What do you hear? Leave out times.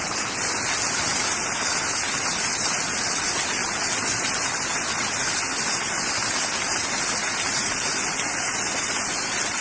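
Steady rainfall: an even, unbroken hiss of rain with no separate drops or other sounds standing out.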